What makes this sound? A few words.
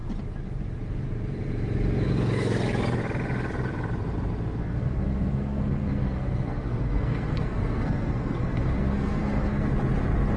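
car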